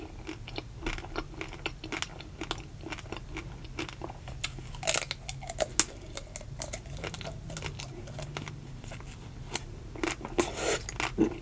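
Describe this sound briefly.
Close-up eating sounds.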